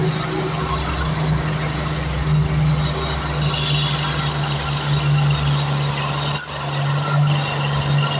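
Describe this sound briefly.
Heavy diesel cargo truck engine running under load at steady revs as the truck passes slowly, with road and tyre noise.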